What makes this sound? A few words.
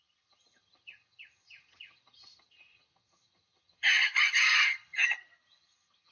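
rooster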